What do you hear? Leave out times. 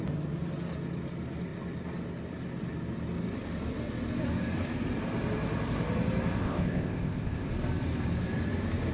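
Scania K230UB bus's five-cylinder diesel engine and ZF gearbox, heard from inside the passenger cabin under way.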